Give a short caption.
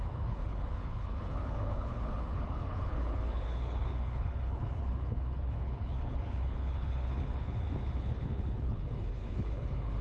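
A car driving steadily: a constant low rumble of engine and tyre noise, with faint whining tones that drift slowly in pitch.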